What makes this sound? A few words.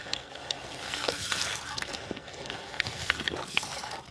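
shell washing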